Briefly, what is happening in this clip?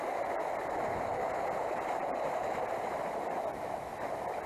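Sea water washing and gurgling around the concrete blocks at the foot of a breakwater.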